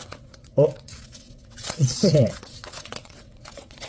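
Foil wrapper of a trading card pack crinkling and tearing as it is handled and opened by hand, in short rustles and clicks.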